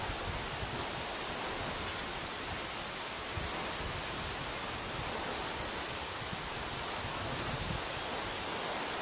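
Wli Falls, a large waterfall, pouring into its pool: an unbroken, steady rush of falling water. A few faint low buffets of wind on the microphone come through it.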